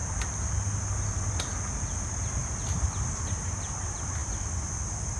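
Steady high-pitched drone of insects, with a low rumble underneath and a few faint short chirps around the middle.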